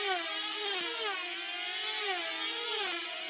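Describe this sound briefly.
Small diesel engines of F2C team-race control-line model aircraft running flat out as the planes circle the pilots: a high, buzzing whine that rises and falls in pitch with each lap, several sweeps overlapping.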